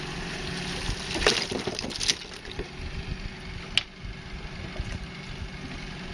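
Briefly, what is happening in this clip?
Idling boat engine humming steadily while oyster tongs work.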